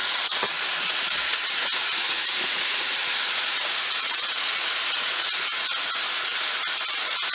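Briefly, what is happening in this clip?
Ground venison and onions sizzling steadily as they brown in a nonstick skillet.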